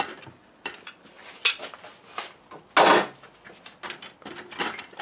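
Handling clatter at a plantation shutter: a run of clicks and knocks, with one louder clatter about three seconds in.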